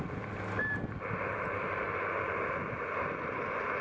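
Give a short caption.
27 MHz CB radio receiver on lower sideband hissing with band-limited static between transmissions.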